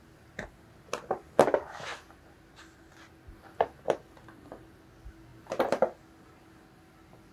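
A cat pawing and scrabbling at a piece of packing twine on a carpet: scattered short scratches and taps, bunched together about one and a half to two seconds in and again about six seconds in.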